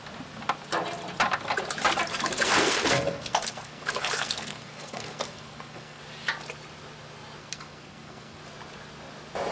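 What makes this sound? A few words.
meat splashing into water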